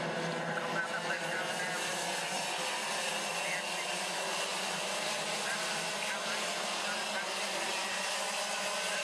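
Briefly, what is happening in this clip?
A pack of racing karts running round the circuit, their engines together making a continuous droning whine whose pitch wavers as they go through the corners.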